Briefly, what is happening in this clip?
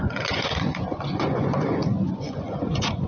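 A pressure-treated 2x6 board being handled and laid across a miter saw's table.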